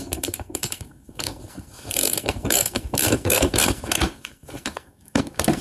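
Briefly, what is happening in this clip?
Ratchet wrench clicking in rapid runs, driving the 10 mm bolts that fasten a fog light into a plastic front bumper.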